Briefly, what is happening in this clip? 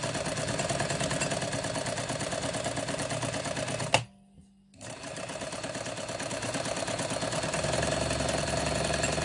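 Vintage Jones M949 sewing machine running at a steady speed, stitching through a fabric sample in four runs.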